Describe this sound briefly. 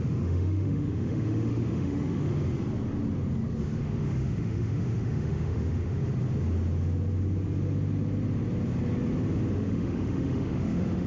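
The MWM 6.12 TCE six-cylinder turbodiesel of a VW 17.230 EOD bus, heard from inside the cabin while the bus drives along.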